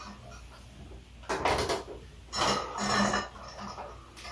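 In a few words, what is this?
weight plates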